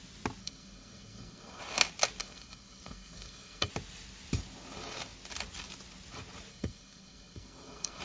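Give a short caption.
A knife slicing through kinetic sand: soft, crumbly crunching as the blade cuts, with a handful of sharp, short taps spread irregularly.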